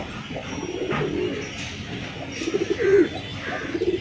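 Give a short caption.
Domestic pigeons cooing over and over, several birds calling in overlapping low rolling coos, with a few short sharp noises in between.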